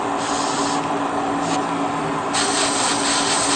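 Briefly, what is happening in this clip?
Airbrush spraying paint in bursts of hiss.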